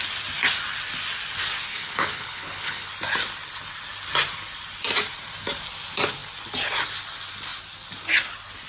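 Bitter melon, red kidney beans and egg sizzling in a non-stick frying pan as a wooden spatula stirs and turns them, with irregular sharp taps and scrapes of the spatula against the pan. The two loudest knocks come near the middle.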